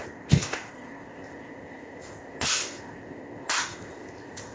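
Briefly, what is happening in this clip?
A few sharp taps and clicks as a hen's egg is knocked against a thin metal spoon to crack it open.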